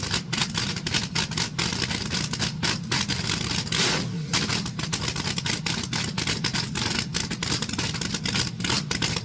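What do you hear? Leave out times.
Supercharged engine of a 1980s rear-engine dragster idling loudly, with an uneven firing beat.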